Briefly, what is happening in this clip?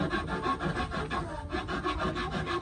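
Quick, steady back-and-forth scraping strokes on wood, like a hand tool working a plank.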